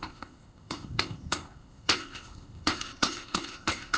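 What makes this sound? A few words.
hammer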